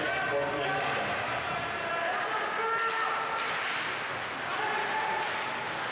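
Ice hockey play in an arena: shouts and long held calls from players and spectators, with scattered sharp clicks of sticks and puck.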